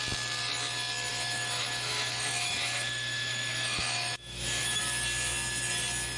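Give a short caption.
Table saw running with a steady motor whine, its blade cutting quarter-inch plywood door panels to size.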